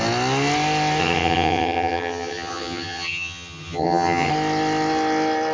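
Maruyama 26cc brush cutter engine revved to full throttle twice. It climbs to a steady high note and holds for about three seconds, drops back toward idle, then revs up again and holds high, running strongly.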